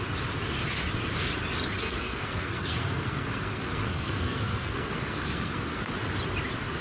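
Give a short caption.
Rural outdoor ambience beside a field: a steady low rumble with a faint hiss, and scattered faint insect or bird chirps.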